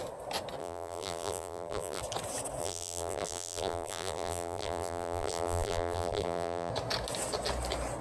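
White turkeys pecking feed from a red plastic poultry feeder: irregular sharp taps and clicks of beaks striking the plastic pan and the feed, a few louder pecks about five and a half and six and a half seconds in.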